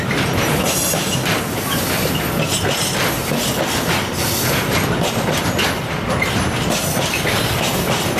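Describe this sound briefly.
Freight train of container flat wagons rolling past at steady speed, the wheels clicking and clattering continuously over the rail joints.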